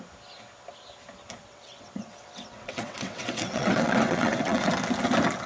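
Plastic toy roller coaster car rolling down its plastic track and out onto the grass: a clattering rumble of wheels with many small knocks, starting about two and a half seconds in, loudest as the car leaves the track, and easing off near the end.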